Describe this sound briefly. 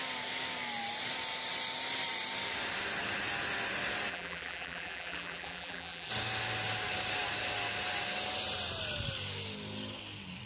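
Electric angle grinder with an abrasive disc grinding rust off a steel axe head, its motor whine wavering as the disc is pressed into the metal.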